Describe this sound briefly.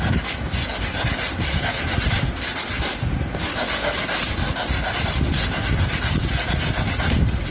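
A thin knife blade sawing and rubbing its way through a thick sheet of thermocol (expanded polystyrene) in many short strokes.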